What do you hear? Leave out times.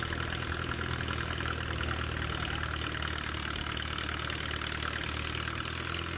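Allis-Chalmers farm tractor engine idling steadily, a continuous low-pitched run.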